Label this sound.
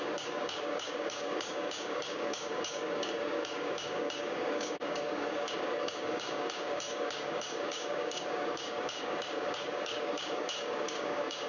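hammer on anvil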